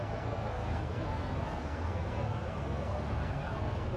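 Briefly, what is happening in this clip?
Police motorcycle engines running as the bikes ride slowly past.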